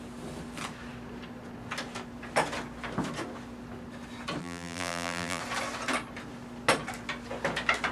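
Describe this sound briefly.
Blackout-curtain valance fabric being pressed up onto a hook-and-loop (Velcro) strip.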